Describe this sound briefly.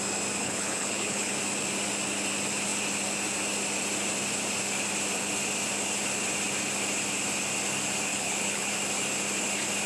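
FMB Omega hydraulic band saw running steadily, its blade cutting through solid bar stock.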